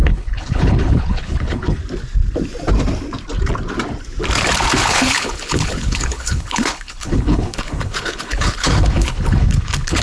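Water sloshing and lapping against the side of a boat, with scattered knocks and a louder hissing rush starting about four and a half seconds in.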